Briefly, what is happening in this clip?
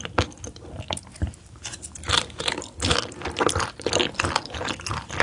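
Close-miked chewing of raw roughscale sole sashimi: a person biting and crunching firm raw fish.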